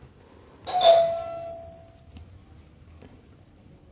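A two-note ding-dong doorbell chime about a second in, the second note slightly lower, its ring fading away over the next two seconds.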